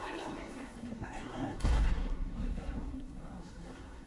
End of a course, students are discussing and go away to the next course.